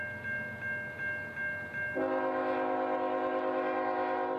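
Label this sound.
train horn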